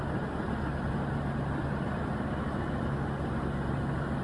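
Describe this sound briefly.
Heavy diesel farm machinery, a tractor and a combine, running steadily at a constant speed: a continuous low engine drone with no revving.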